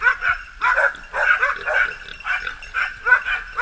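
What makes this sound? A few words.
dog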